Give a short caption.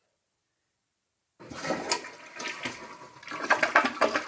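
Kohler Wellworth toilet flushing.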